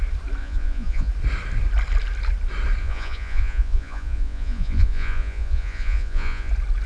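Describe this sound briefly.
Pond water sloshing and splashing around a camera held at the surface by a swimmer.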